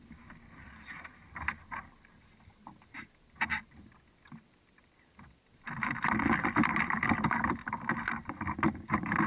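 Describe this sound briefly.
Scattered knocks, thumps and rubbing on a Hobie Pro Angler kayak's plastic hull as a landed wahoo is handled.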